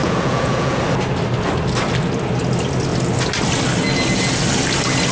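Tap water pouring into a stainless steel basin of blanched greens as they are rinsed, the splashing growing stronger about three seconds in. A steady low hum runs underneath.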